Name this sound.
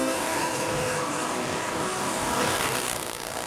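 model aircraft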